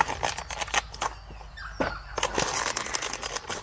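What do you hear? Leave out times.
Plastic bubble-wrap packaging of a brake caliper seal kit crinkling and crackling as it is cut and pulled open by hand, a run of irregular sharp clicks and rustles.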